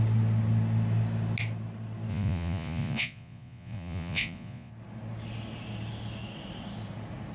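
Three finger snaps near the phone, at about one and a half, three and four and a half seconds in, the middle one the loudest. Under the first three seconds a vehicle engine hums low and steady, then drops away.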